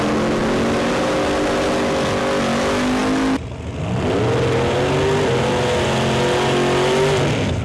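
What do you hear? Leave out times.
High-powered drag racing engines running loud, revving and accelerating hard down the strip, in several separate runs.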